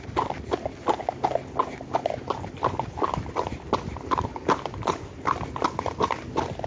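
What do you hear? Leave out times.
A grulla gelding's hooves on a gravel road, ridden bareback at a walk.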